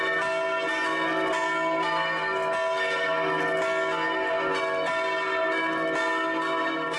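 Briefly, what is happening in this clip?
Several bronze church bells, swung by electric motors, ring together in a continuous full peal. Their overlapping strikes and long ringing tones are heard close up inside the belfry.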